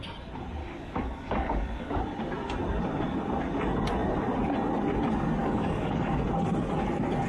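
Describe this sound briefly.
Narrow-gauge steam locomotive working, a steady noisy rumble with scattered clicks.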